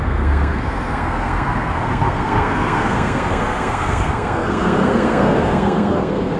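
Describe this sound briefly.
Road traffic on a harbourside street: a steady rush of car noise.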